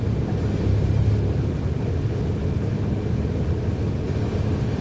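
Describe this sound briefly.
A 2011 NABI 40-SFW transit bus's Cummins ISL9 diesel engine and ZF Ecolife automatic transmission, heard from on board, running with a steady low rumble.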